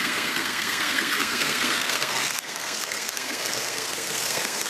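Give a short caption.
N-scale model commuter trains running on the layout's track: a steady hiss of small wheels on the rails.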